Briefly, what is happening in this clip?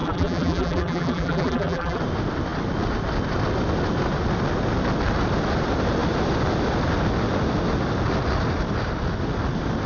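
Wind rushing over the microphone of a camera mounted on a moving motorcycle, with the motorcycle's engine and road noise running underneath at cruising speed. The rush stays steady throughout.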